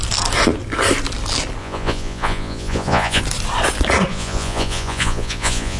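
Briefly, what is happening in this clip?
Close-miked biting and chewing of a cup-shaped egg tart, with many short crisp crackles from the pastry.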